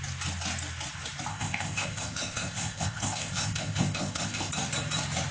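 Wire balloon whisk beating eggs and sugar in a glass bowl, its wires clicking against the glass in a fast, even rhythm. A low steady hum runs underneath.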